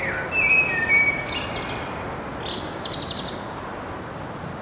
Rue des Dames de la Prte, Toulouse, France - Birds of the old hopital 02
old hospital, birds, in the distance the noise of the city
people walking, motorcycle, and car
Captaation :
ZOOMh4n